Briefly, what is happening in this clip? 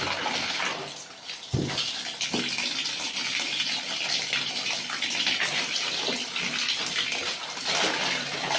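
Water running from a shower hose into a plastic washtub full of soapy laundry, with splashing and sloshing as bare feet tread the clothes.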